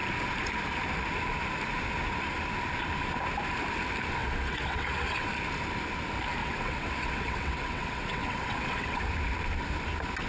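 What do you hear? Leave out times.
Rushing water of small river rapids around a paddled canoe, a steady hiss that fades as the canoe moves into calmer water.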